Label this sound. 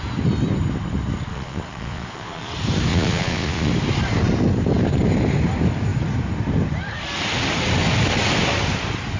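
waves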